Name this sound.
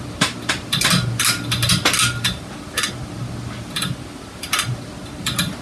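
ceiling fan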